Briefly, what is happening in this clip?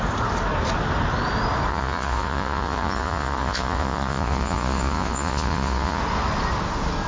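Steady road traffic noise from passing cars.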